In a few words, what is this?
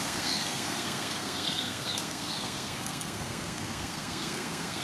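birds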